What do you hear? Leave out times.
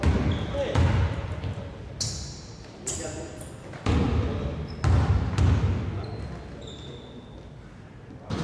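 Basketball bouncing on a hardwood court during free throws, each bounce a sharp knock echoing around a large, almost empty arena, with a few short high squeaks and indistinct players' voices between them.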